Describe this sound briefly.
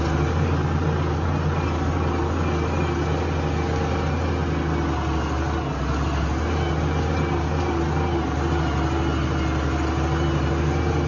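Tractor engine running steadily at an even pitch, heard close up from the driver's seat.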